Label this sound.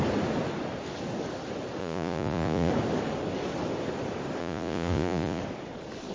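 wind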